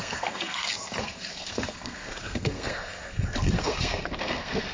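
Water splashing as a hooked snook thrashes at the surface beside the boat, with scattered clicks and knocks of the rod and spinning reel being worked. Wind buffets the microphone, more strongly from about three and a half seconds in.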